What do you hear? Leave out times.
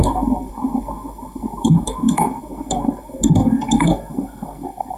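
Computer mouse button clicks and keyboard key taps, many short sharp clicks coming in irregular clusters.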